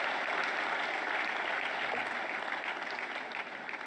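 Audience applauding steadily in a large hall, slowly fading toward the end.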